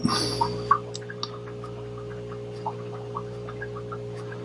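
Flat chisel brush working paint on paper: faint, irregular small ticks and scratches of the bristles, with a brief rush of noise about a quarter second in, over a steady low hum.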